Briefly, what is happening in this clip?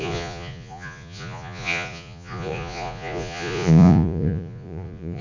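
Bathroom sink tap running.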